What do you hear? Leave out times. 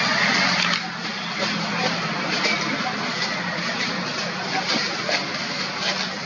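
Steady outdoor background noise with indistinct voices.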